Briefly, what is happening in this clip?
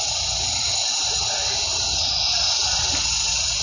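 A steady high-pitched hiss over a faint low rumble.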